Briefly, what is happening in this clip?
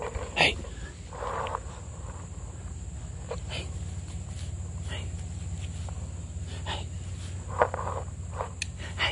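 Long-haired German Shepherd puppy in the grass.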